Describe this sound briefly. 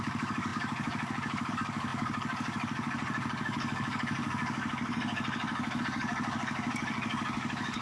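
Diesel engine running steadily at a constant speed, an even hum with no revving.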